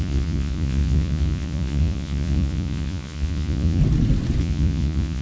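Thunderstorm: low rolling thunder rumbling over steady rain, the rumble ebbing a little past halfway and then swelling again.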